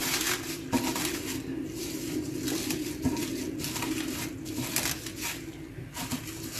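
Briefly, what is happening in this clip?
Plastic cling film crinkling and rustling in quick, irregular crackles as it is rolled tightly around a rolled chicken breast on a wooden board.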